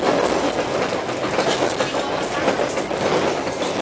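Running noise of the Argo Parahyangan passenger train heard from inside a carriage: a steady rumble of wheels on the rails with scattered light clicks.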